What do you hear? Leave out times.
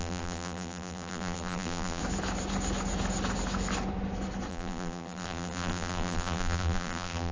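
A yellow crayon rubbing back and forth across a sheet of paper in a series of short scratchy strokes.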